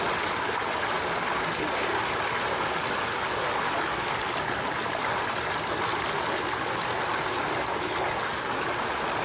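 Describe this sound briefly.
Steady rush of flowing water, an even hiss with no breaks or distinct splashes.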